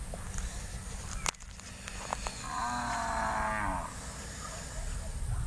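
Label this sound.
farm animal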